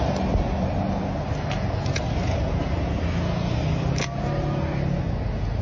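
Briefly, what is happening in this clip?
A vehicle engine running steadily, with scattered sharp metallic clicks as gloved hands work a bolted cable clamp.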